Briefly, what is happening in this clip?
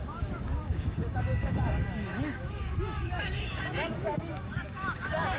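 Spectators' and coaches' voices calling and chattering on the sideline of an amateur football match.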